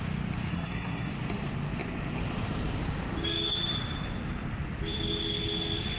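Scooter engine running steadily at low speed while it is ridden. A horn-like tone sounds briefly about three and a half seconds in, then again for about a second near the end.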